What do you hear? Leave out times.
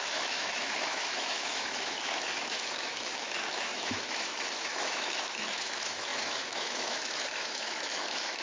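Audience applauding at length in a large hall, a dense, even clapping that starts all at once and holds a steady level.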